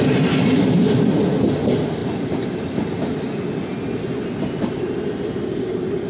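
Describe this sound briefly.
A class 754 diesel-electric locomotive hauling a passenger train past.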